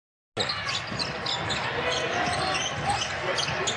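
Silence for about half a second, then a basketball being dribbled on a hardwood court, with the background noise of the game.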